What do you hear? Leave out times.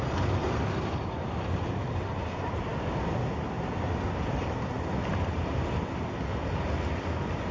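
Modern low-floor electric tram running along a city street, a steady low rumble of wheels on rail mixed with general street noise.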